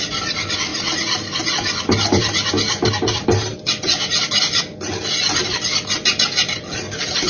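Wire whisk stirring a thin custard of milk, sugar and egg in a saucepan as it is brought to the boil, its wires rapidly scraping and clicking against the pan, with two brief pauses about three and a half and four and a half seconds in.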